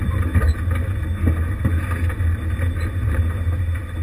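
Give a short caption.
1988 Jeep Wrangler YJ engine running at low speed as it crawls over a rocky trail, with scattered knocks and rattles from rocks and the body.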